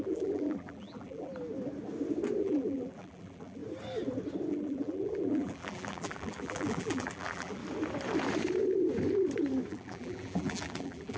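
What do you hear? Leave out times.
Domestic pigeons cooing over one another.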